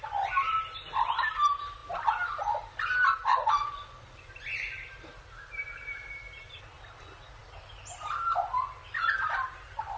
Australian Magpie Calling, Littlehampton, South Australia - Australian Magpie Calling
Male Australian Magpie (gymnorhina tibicen)
Recorded on 6th Sep 2008
Recorded using Schoeps CCM4Lg & CCM8Lg in M/S configuration into a Sound Devices 702 CF recorder. Rycote/Schoeps blimp.